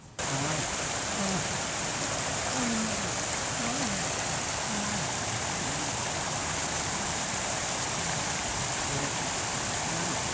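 Small stream running over little falls: a steady rush of water that starts abruptly about half a second in.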